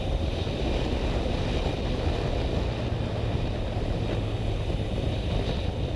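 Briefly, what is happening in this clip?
Yamaha MT-09's three-cylinder engine heard on board while riding, its pitch rising and falling a few times with the throttle, under a constant rush of wind noise on the microphone.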